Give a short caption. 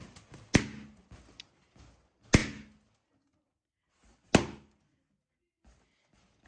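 Latex party balloons being pricked and popped one at a time.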